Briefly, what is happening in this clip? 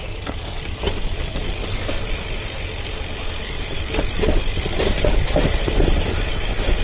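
Gravel bike tyres rolling over a dirt and gravel trail.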